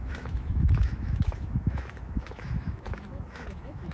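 Footsteps of someone walking on a concrete path, heard as irregular low thumps with a low rumble, loudest about a second in.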